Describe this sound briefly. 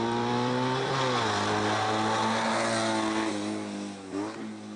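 Fiat 126 slalom race car's engine revving hard, the note climbing and falling again and again as the driver accelerates, shifts and lifts between the cones.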